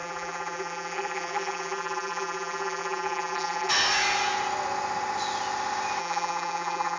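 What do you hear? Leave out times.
HS SAM75 pocket spring assembler running steadily as rows of pocketed springs feed through: a continuous mechanical hum with a steady whine.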